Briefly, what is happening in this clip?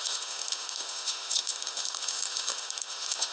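Small songbirds giving many short, high chirps, mixed with frequent light ticks and taps throughout.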